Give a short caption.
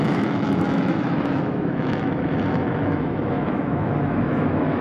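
F-16 fighter jet's engine running during a display flight: a steady loud jet noise.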